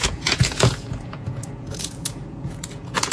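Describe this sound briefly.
Shiny green mylar pouch crinkling and being torn open by hand, in short irregular bursts of rustling.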